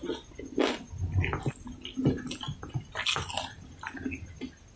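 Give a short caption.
Close-up chewing and wet mouth sounds of a person eating rice by hand, with many irregular sharp smacks.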